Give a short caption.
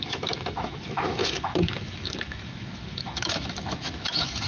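Water sloshing and splashing in a shallow tub, in irregular short bursts.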